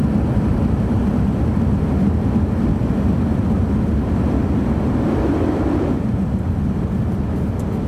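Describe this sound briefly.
Proto25 2.5-inch FPV drone in flight: a steady rush of wind over its onboard camera's microphone, with the motors' hum rising and falling in pitch a few times.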